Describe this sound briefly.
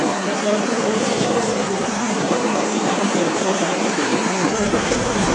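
Steady rushing of a fast-flowing river, with three short, sharp blips on top.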